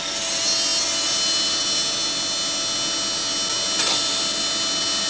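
Bosch Fernseh BCN 50 one-inch videotape machine shuttling its tape to find a stored still frame. It makes a steady mechanical whine of many high tones that rise in pitch over the first second, then hold, with a single click about four seconds in.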